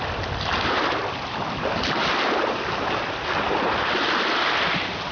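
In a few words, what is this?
waves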